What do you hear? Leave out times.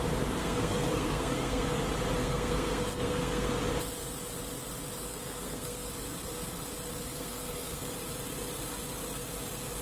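Handheld laser welding machine running with a steady hum and hiss and a constant mid-pitched tone.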